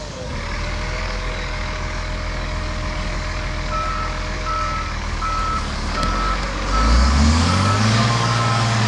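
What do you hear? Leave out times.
Volvo G740 motor grader's diesel engine running and revving up and down several times as the machine moves.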